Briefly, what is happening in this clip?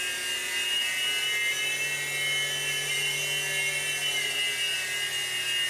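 Revell Rotobot 3-channel micro RC helicopter in flight: its small electric motors and rotors give a steady high whine whose pitch drifts up and down a little as it flies.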